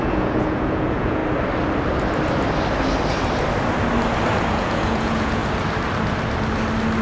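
Jet airliner engines running: a steady rushing noise with a low hum through it.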